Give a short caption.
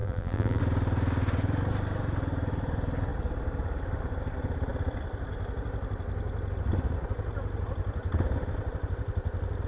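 Yamaha Ténéré 250 motorcycle's single-cylinder engine running along a sandy trail, its pitch rising and falling with the throttle.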